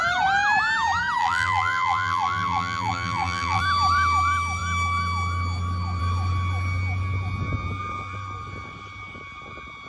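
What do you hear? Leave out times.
Fire truck siren on an emergency response.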